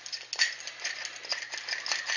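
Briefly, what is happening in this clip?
Small metal hardware clinking and ticking as a hook is fitted through the pipe cap and its washer and nut are wound on until they stop.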